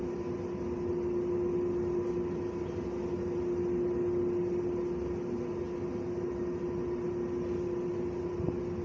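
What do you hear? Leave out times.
Steady mechanical hum with one constant droning tone, as from running machinery.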